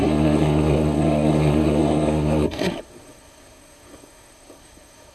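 Brushless electric motor of a HobbyKing Small Bolt twin-hull RC boat, on a 3S LiPo, running at a steady pitch, then cutting off suddenly about two and a half seconds in.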